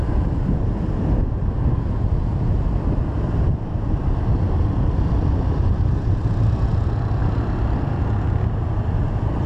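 Wind rush on the microphone of a moving motorcycle, over its engine and road noise. The sound is loud and steady, with a brief dip about four seconds in.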